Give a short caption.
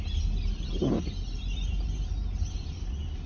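Car cabin noise while driving.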